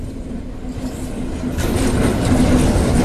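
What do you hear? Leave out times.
Romanian CFR class 060-DA Sulzer diesel-electric locomotive hauling a passenger train past at close range.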